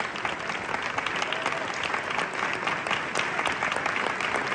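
Audience applauding: a steady, even mass of clapping with sharper single claps standing out.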